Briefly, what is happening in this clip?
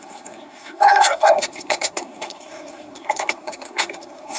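Chopsticks and a metal fork clicking and scraping on ceramic plates while noodles are eaten: many short, irregular clinks with quiet gaps between.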